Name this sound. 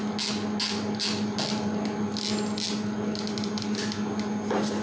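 micropipette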